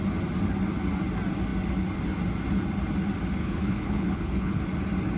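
Boeing 737-800's CFM56 turbofan engines running at taxi idle, heard from inside the cabin: a steady low drone with a hum.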